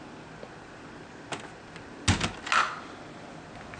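A few sharp plastic clicks and clacks from the LEGO model being handled: a faint one, then two loud ones about half a second apart a little past halfway.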